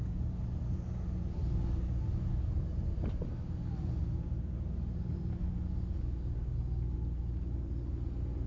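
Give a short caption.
Steady low rumble of outdoor ambient noise.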